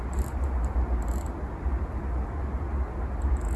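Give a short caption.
Low wind rumble on the microphone, with faint scattered clicks and rustles.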